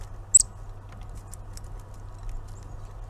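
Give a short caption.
Irregular light clicks and taps of birds pecking at seed and at a pine-cone feeder.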